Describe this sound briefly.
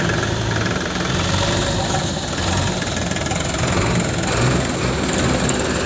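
Diesel engines of a Powertrac 439 Plus tractor and a JCB 3DX backhoe loader running steadily close by.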